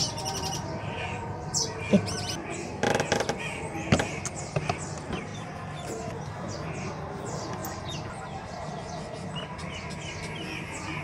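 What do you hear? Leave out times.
Small birds chirping and calling, with scattered light clicks and taps of metal engine parts being handled.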